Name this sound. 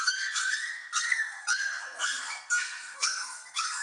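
puppies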